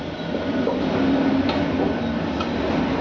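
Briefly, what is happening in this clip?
A steel tyre lever clinks and scrapes against the steel rim of a small rickshaw wheel in scattered sharp strikes as the tyre bead is levered off. Behind it, a loud steady rumble runs throughout.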